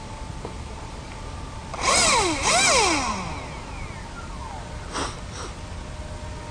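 Model plane's electric motor and propeller whining up and falling back in pitch twice in quick succession, two throttle bursts as the plane is hand-launched. Two short, fainter bursts follow a couple of seconds later.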